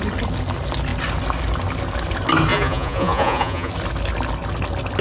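Beef curry gravy simmering faintly in a pot on the stove, with a sharp knock about halfway through and a brief louder noise just before the end.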